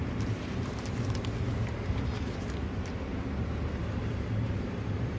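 Steady road-traffic rumble from the street outside, with a few light crackles of a plastic bag being handled.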